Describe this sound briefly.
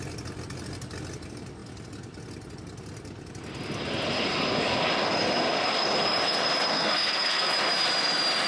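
Jet engines of a small business jet on the runway.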